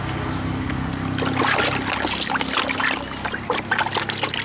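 Water splashing and sloshing in a plastic basin as hands wash a baby monkey, in quick irregular splashes that start about one and a half seconds in, over a steady low hum.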